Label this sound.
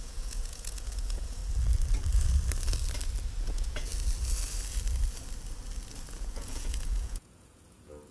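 sizzling meat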